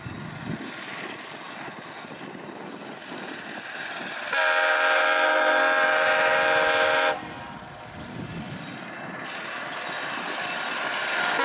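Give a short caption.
CSXT 1726's locomotive horn sounding the grade-crossing signal.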